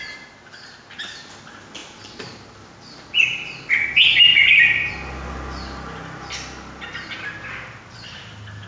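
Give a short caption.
Caged red-whiskered bulbul singing.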